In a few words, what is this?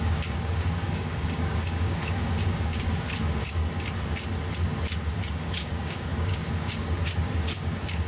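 pepper grinder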